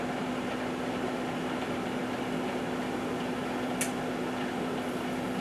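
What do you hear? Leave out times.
1978 GE Dual Wave microwave oven running with a plate of broccoli inside: a steady electrical hum over fan noise. A few faint high ticks come now and then.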